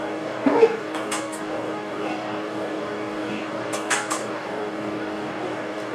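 Steady low machine hum in a small room, with a few sharp clicks and light metallic clinks from a small object handled near a metal food bowl on the floor. There are two clinks close together about four seconds in.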